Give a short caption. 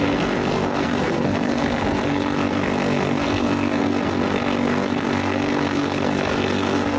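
Motorboat engine running at a steady pitch, with a constant hiss over it.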